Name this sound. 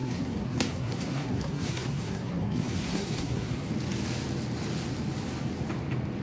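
plastic bag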